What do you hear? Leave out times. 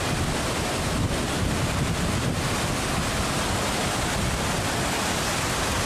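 Ocean surf breaking and washing in at the shoreline, a steady loud rushing, with wind buffeting the microphone.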